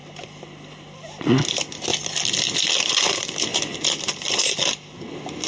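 Foil wrapper of a Prizm Breakaway trading card pack being torn open and crinkled by hand. The crackly rustling starts about one and a half seconds in and stops about five seconds in.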